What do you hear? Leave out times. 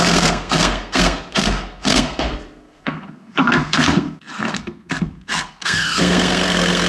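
Cordless drill and impact driver driving screws into a wooden attic-ladder frame, in many short trigger bursts.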